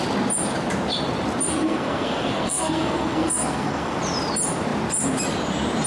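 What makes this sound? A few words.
bird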